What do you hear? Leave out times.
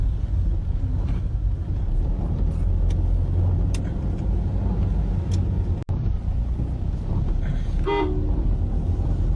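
Steady engine and road rumble of a moving vehicle heard from inside its cabin.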